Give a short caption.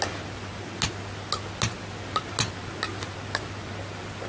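Small scissors snipping repeatedly at twisted cord.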